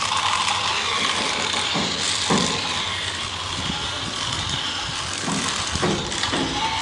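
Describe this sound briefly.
Battery-powered toy train's small electric motor and gearbox whirring steadily as it runs along plastic track.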